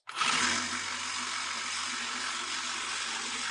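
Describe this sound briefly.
Electric power saw cutting through 2-inch PVC pool plumbing pipe.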